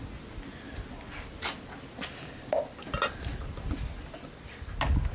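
Glass preserving jars clinking against one another and against the aluminium pot they stand in as they are handled: a few sharp clinks, the loudest about two and a half seconds in.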